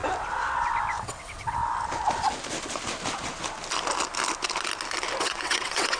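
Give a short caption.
Chickens clucking.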